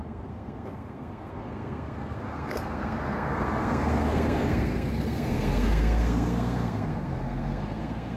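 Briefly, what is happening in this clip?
A motor vehicle passing by.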